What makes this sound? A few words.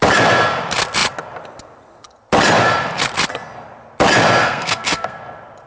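shotgun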